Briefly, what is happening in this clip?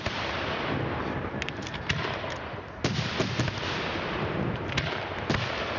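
Professional fireworks display: aerial shells bursting in quick succession, a dense run of sharp bangs one after another.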